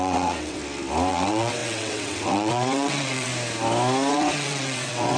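Maruyama AD26 26cc brushcutter engine revved about five times as the red throttle trigger is squeezed and let go, each rev rising quickly in pitch and falling back toward idle. With the throttle limiter pulled all the way down, the red trigger still opens the throttle fully.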